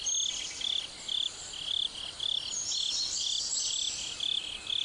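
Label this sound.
insect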